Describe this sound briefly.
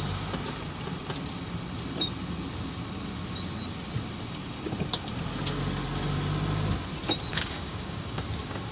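Motorhome's Ford Pinto 2.0-litre engine running at low speed as the van creeps along, heard from inside the cab, with scattered clicks and knocks.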